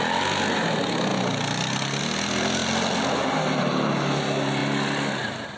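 Arctic Cat TRV 650 H1 ATV's single-cylinder engine revving up under throttle, then running at steady revs for several seconds before easing off near the end.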